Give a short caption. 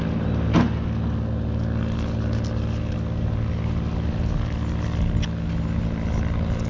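A steady low motor drone made of several even pitches, running at a constant speed.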